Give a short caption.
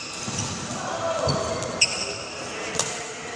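Badminton rally in a reverberant sports hall.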